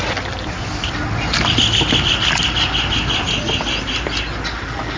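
A small animal calling outdoors: a rapid run of about a dozen short, high chirps, roughly five a second. It starts about one and a half seconds in, just after a sharp click, and lasts nearly three seconds.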